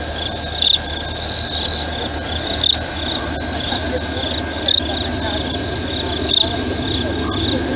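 Night insect chorus, likely crickets, with a loud short chirp repeating about every one to two seconds over a low steady hum.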